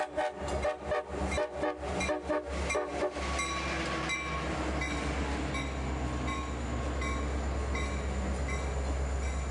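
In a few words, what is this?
train horn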